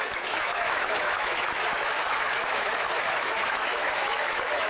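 Crowd applauding, a steady dense patter of many hands clapping.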